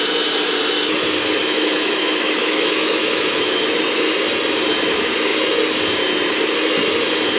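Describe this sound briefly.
A few short knocks.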